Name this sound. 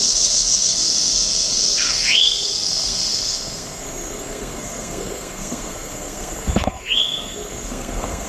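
insect chorus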